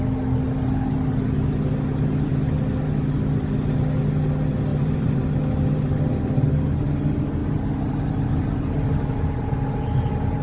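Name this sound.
crane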